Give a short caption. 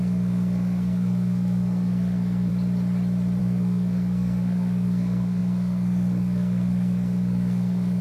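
Steady low electrical hum of an aquarium pump running.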